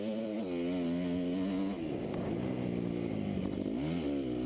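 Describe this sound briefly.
2008 Honda CRF250R's single-cylinder four-stroke engine revving up and falling off again and again as the throttle is opened and shut.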